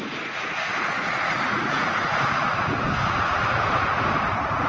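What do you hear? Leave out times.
Jet engines of an Airbus A320-family airliner running on the runway.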